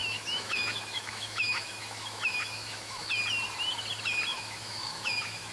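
A bird calling over and over, faint: short high calls, each a quick downward flick that settles into a level note, about once a second.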